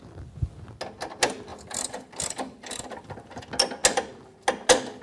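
Socket ratchet wrench clicking in quick, uneven strokes as it tightens the bolts of a chop saw's angle plate.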